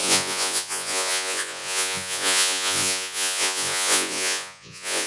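Paper fast-food sandwich wrapper crinkling and rustling as it is unwrapped and handled. The dense crackle stops shortly before the end and is followed by one brief rustle.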